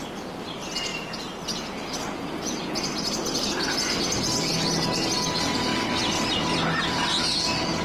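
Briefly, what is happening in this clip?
Birds chirping and calling in a dawn chorus, fading up from quiet and growing busier.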